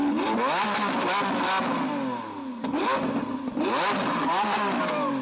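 Lamborghini Aventador V12 revved repeatedly while stationary, the engine note climbing and dropping about six times, with sharp exhaust bangs at the tops of the revs.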